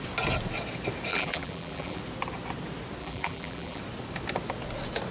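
Cables being handled and plugged in: quiet rustling and small clicks, with two sharper clicks about a second in and again two seconds later.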